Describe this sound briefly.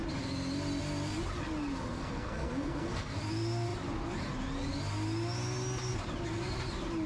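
Nissan S14 drift car's 2JZ straight-six engine, heard from inside the cabin, revving hard through a drift run, its pitch climbing and falling again and again, with tyres squealing as the car slides.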